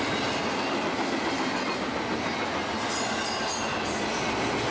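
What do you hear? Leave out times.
CSX freight train's cars rolling past close by: a steady loud rumble and clatter of steel wheels on rail.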